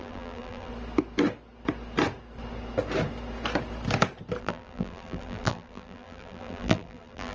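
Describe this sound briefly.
A taped cardboard shipping box being handled and opened by hand.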